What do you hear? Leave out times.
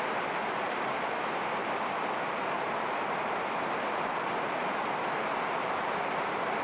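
Heavy tropical rain pouring steadily onto palm and banana leaves and the ground, a constant, even hiss.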